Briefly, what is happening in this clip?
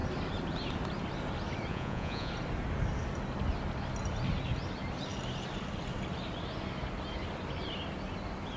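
Light handling of a paper filter bag and seeds over a steady outdoor background, with a few sharp clicks.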